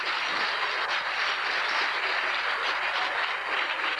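Live audience applauding steadily in response to a joke.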